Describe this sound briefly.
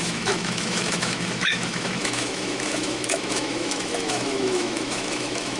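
Plastic potting-mix bag being handled, giving a few sharp crinkles and rustles.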